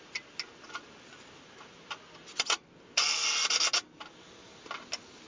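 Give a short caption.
Wooden boards being handled.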